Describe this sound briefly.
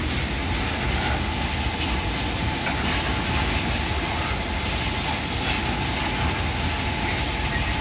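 Freight train of tank wagons rolling steadily past close by: a continuous rumble of wheels on rail, with scattered sharp clacks as wheels pass over rail joints.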